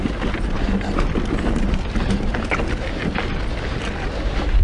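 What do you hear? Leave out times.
Mountain bike ridden up rocky dirt singletrack: steady tyre and trail noise, broken by a few sharp knocks and clicks from the bike jolting over rocks.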